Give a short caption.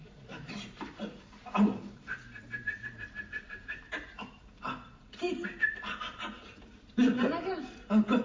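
Film dialogue played over cinema speakers: quiet, broken-up voices.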